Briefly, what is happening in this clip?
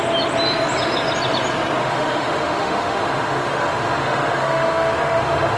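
Approaching CN freight train's GE ET44AC diesel locomotives running at a distance.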